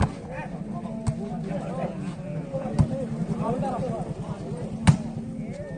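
A volleyball being struck during a rally: four sharp smacks spread out over several seconds, the last one, near the end, the loudest. Faint shouting voices and a steady low hum run underneath.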